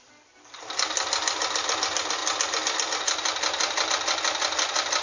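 Kenmore 158.10301 portable sewing machine starting up about a second in, then running steadily in straight stitch with a fast, even stitching rhythm as it sews through four layers of denim.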